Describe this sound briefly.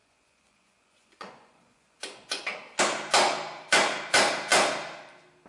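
Hammer striking a steel chisel wedged in the slot around a rusted upper ball joint, metal on metal with a ringing note, to spread the slot and free the joint. A single tap comes first.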